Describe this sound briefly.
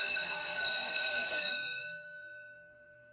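An electric bell ringing loudly and steadily.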